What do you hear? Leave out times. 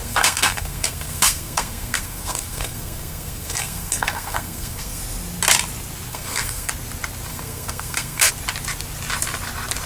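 Hard plastic DVD cases being handled: irregular sharp clicks and clacks, some loud, over a steady low hum.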